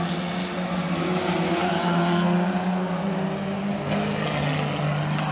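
Several touring race cars racing through a corner, their engines loud and steady, with some rising and falling in pitch as they go through the bend.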